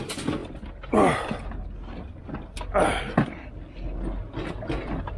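Aluminium scrap profiles clattering and scraping as they are handled and set down, with a few sharp metallic knocks, one near the end; a low steady rumble runs underneath.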